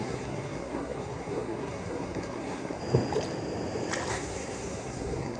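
Steady wind and sea noise around a small boat on open water, with a thin high tone under it. A single dull knock about two and a half seconds in, then a few faint clicks near the end.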